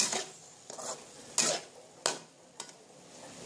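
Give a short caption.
Metal spatula scraping and knocking against a wok while stir-frying vegetables and fish, over a steady sizzle of hot oil.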